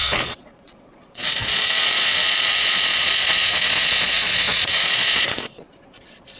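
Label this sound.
welding arc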